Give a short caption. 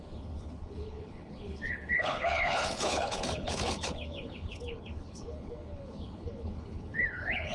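Clear plastic blister packaging of toy action figures crinkling in several bursts as the figures are handled and pulled out, with birds chirping in the background.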